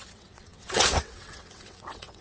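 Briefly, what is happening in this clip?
Dry grass and twigs rustling and crackling as a large snake's body is pulled and dragged through them, with a few sharp snaps.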